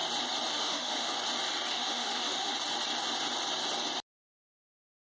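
Powered groundnut (peanut) stripping machine running steadily, its motor and spinning drum making a continuous mechanical noise. The sound cuts off abruptly about four seconds in.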